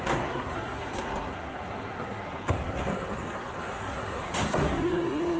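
Automatic HVAC duct-making line running: steady machine noise broken by several sharp metal clanks as the steel sheet is handled. A steady hum drops out just after the start and comes back about two-thirds of the way through.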